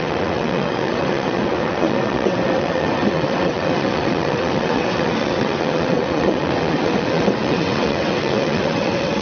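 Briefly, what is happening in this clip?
A Deutsche Bahn ICE high-speed train's coaches rolling close past along the platform as the train pulls out: a steady rumble of wheels on rails, with a thin whine over it.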